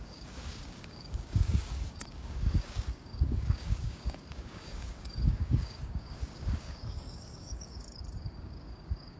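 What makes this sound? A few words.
insect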